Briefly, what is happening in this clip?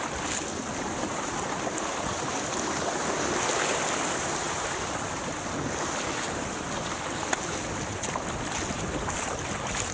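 Wind buffeting the microphone over water splashing and rushing along a surfski's hull as it is paddled through choppy sea; a steady, unbroken rush of noise.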